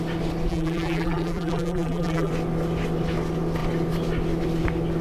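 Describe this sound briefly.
Steady low electrical hum, with faint soft rubbing and a couple of light ticks as a log of yeast dough is rolled by hand on a floured stone countertop.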